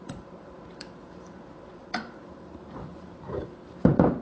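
Glass jars and kitchen utensils being handled: a few light clinks and knocks, then a louder clatter near the end as a metal mesh strainer is brought over the jars beside a steel pot.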